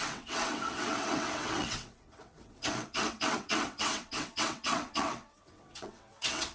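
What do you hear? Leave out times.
Milwaukee Fuel cordless drill with a 32 mm hole saw cutting through a stack of trading cards into a cardboard box.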